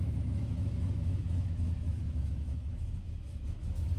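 LS V8 engine idling steadily with a low rumble, freshly started. It is now running on two fuel pumps switched by the engine's PCM.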